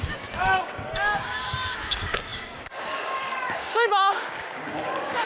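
Live basketball game on a hardwood court: a ball bouncing in sharp knocks, with players' voices calling out in the background and one short, loud shout a little after three and a half seconds in.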